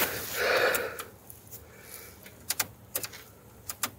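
A soft breath near the start, then a handful of light, sharp clicks, several in quick pairs, in the second half: plastic dashboard switches in a truck cab being pressed.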